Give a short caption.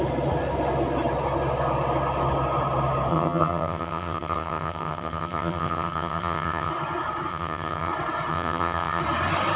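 An off-road 4x4's engine revving up and down in repeated swells as the vehicle climbs a steep dirt slope on a winch cable.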